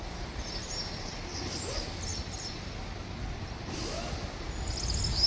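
Small birds chirping in short, high twitters about one and a half seconds in and again about four and a half seconds in, over a steady low rumble.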